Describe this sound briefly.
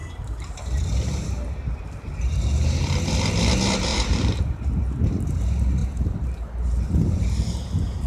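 Engine of a pickup truck fitted with a snowplow, running as the truck manoeuvres, with a low rumble throughout.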